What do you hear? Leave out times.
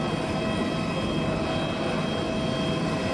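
Steady whine and rumble of the parked Airbus A320's turbine, several steady tones held over a continuous rumble.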